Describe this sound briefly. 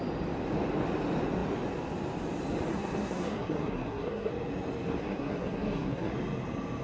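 Bombardier R142 subway train pulling into the station and braking: steady rumble of steel wheels on rail.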